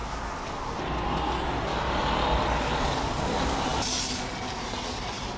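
Steady street traffic noise, swelling as a vehicle passes between about one and four seconds in.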